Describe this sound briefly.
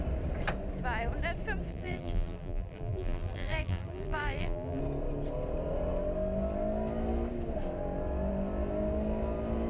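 Suzuki Swift Sport rally car's engine heard from inside the cabin, driven hard: its pitch climbs steadily and drops at each upshift, again and again, with a few lifts off the throttle.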